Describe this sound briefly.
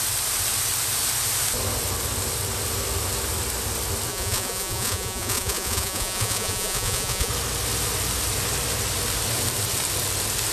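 Beef burger patties sizzling on a flat-top griddle.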